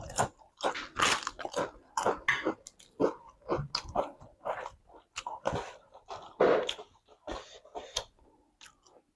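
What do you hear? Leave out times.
Close-miked chewing and crunching of food.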